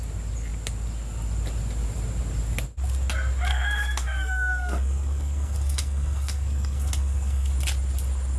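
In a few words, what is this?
rooster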